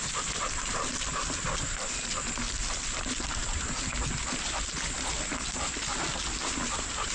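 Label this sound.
dog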